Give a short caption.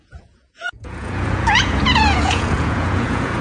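A long-haired tabby cat purring steadily, with a short meow-like call just after the purring starts.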